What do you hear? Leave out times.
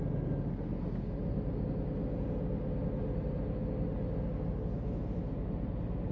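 Loaded Scania truck's engine running on the road, heard from inside the cab, with a steady hum and road noise.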